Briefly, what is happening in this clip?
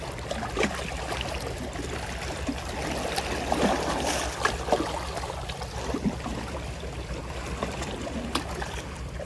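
Small sea waves lapping and trickling among shoreline rocks, with occasional short clicks.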